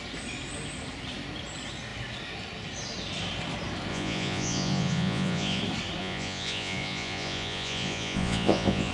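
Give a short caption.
Wild songbirds chirping and singing, many short high calls scattered throughout, over a steady outdoor background hiss.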